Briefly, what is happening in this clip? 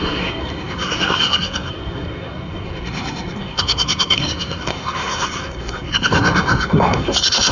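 Young goat kids bleating.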